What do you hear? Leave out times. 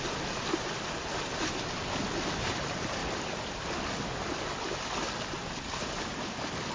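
River water pouring over a weir, a steady, even rush of white water with no letup.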